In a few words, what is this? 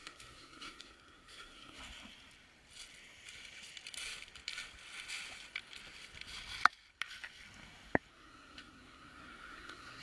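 water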